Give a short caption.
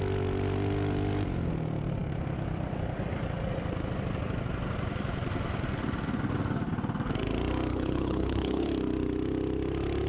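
Mini bike's small engine running hard under throttle. Its note drops away and picks back up several times as the throttle is eased off and opened again.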